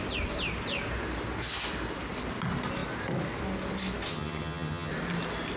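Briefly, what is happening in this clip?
Kitchen handling sounds.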